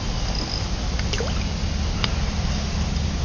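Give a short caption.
Steady low rumble of wind on the microphone, with a few faint clicks and a thin steady high tone.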